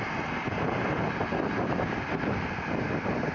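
John Deere tractor engine running steadily as it pulls a cone plot seeder through stubble, mixed with wind buffeting on the microphone.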